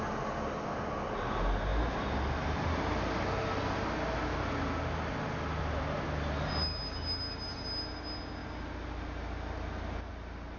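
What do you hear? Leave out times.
British Rail Class 153 diesel multiple unit pulling out, its underfloor Cummins diesel engine running under power with a steady low rumble that grows quieter as the train draws away.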